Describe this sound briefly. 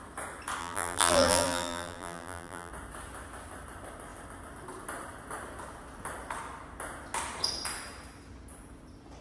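Table tennis practice rally: the plastic ball clicks off the rubber bats and the table in quick, uneven succession.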